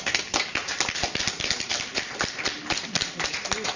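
Audience applause that starts suddenly, many people clapping at once, right as a solo piano performance ends.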